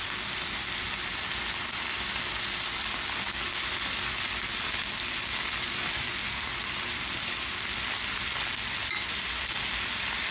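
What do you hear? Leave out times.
Corn kernels sizzling in hot melted butter in a frying pan, a steady hiss with fine crackles, stirred with a spatula.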